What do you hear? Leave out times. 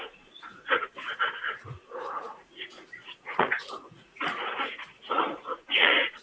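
Heavy, wheezing breaths and moans from a person exerting during sword drills, coming through an unmuted video-call microphone.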